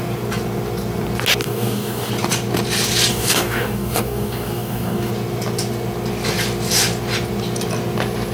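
Two cats playing: scattered light scratches and taps of paws and claws, with one sharper click about one and a half seconds in, over a steady background hum.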